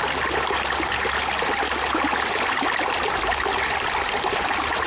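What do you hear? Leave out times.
Shallow water running and babbling over and between rocks, a steady rushing trickle that starts abruptly.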